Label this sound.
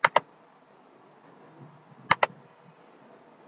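computer mouse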